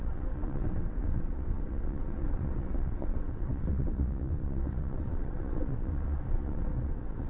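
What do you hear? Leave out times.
Steady road and tyre noise heard inside a car's cabin while driving on a freeway.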